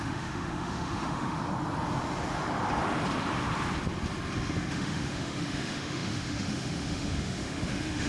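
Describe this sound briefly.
Fendt 942 tractor's six-cylinder diesel engine running steadily under load while pulling a working Massey Ferguson 2290 large square baler, with scattered knocks from the machinery. The sound grows gradually louder as the outfit approaches.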